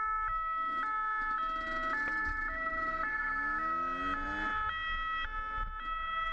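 Two-tone police siren alternating between two pitches about twice a second, with a steady high tone under it. Beneath it are wind rumble and a Yamaha YZ125 two-stroke dirt bike's engine rising and falling in revs.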